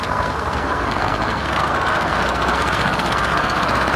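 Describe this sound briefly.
Garden-scale model train running along its track, heard from a camera riding in one of the coaches: a steady rolling noise of wheels on rail that carries on without a break.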